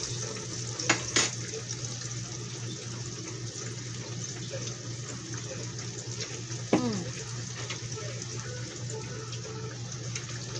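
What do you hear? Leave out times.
Hot oil sizzling steadily under catfish and green tomato slices frying on the stove.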